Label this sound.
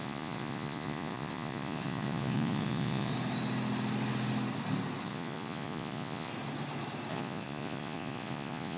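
tractor engine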